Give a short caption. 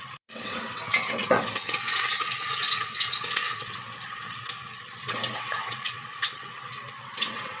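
Beef kofta meatballs frying in hot oil in an aluminium pressure cooker.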